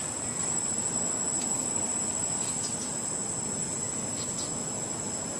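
Steady, high-pitched drone of insects in the trees, one even unbroken tone, with a few faint ticks scattered through it.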